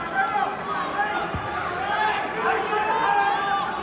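Spectators in a gym calling out over one another, a steady mix of many voices.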